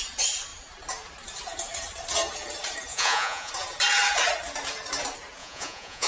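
Metal kitchen utensils clinking against pots and dishes: a run of sharp, irregular clinks, some ringing briefly.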